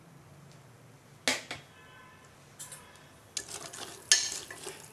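A ladle stirring chopped green beans and carrots in water in a steel pot, clinking and scraping against the pot, with the loudest clank about four seconds in. A single sharp knock comes about one and a half seconds in.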